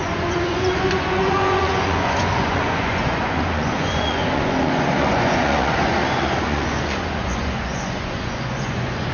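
Outdoor ambience: a steady low hum of distant road traffic, with a few faint clicks.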